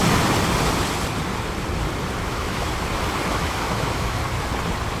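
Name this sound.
water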